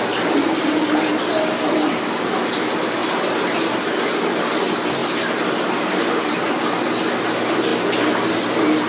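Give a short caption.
Aquarium water running steadily, the continuous rush of its filtration.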